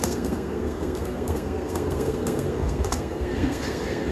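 Keystrokes on a computer keyboard typing a short phrase, in irregular clicks.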